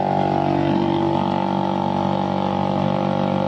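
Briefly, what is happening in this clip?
Homemade tobacco shredder, driven by a 370-watt, 2800 rpm grater-type electric motor, running steadily with a humming whine as it cuts dried, sauce-softened tobacco.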